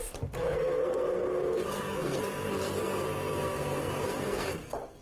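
Hand-held immersion blender running in a saucepan of saffron pea soup, frothing it into a foam. The motor starts under half a second in, runs at a steady pitch and cuts off about four and a half seconds in.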